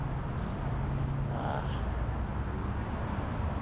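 Steady low engine rumble, a vehicle running nearby.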